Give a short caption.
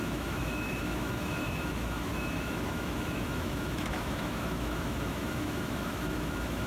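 ICE high-speed train standing at the platform, its cooling and air-conditioning running with a steady hum under the station roof.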